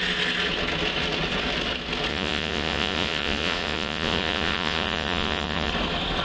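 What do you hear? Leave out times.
Bench pillar drill running steadily with a constant motor hum while its 4 mm bit drills rivet holes through a catapult handle's scales.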